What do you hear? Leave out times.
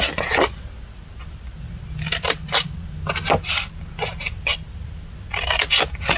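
Small paper snips cutting V-shaped notches out of designer series paper. Short, irregular snips, often several in quick succession, with pauses between cuts.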